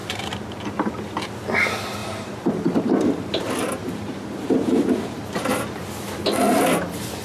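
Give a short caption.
Threading die being worked by hand on freshly cut brass thread.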